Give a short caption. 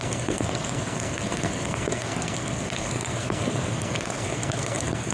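Rain in a forest.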